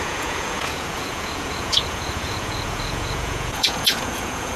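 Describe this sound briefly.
Crickets trilling steadily as a high, thin background.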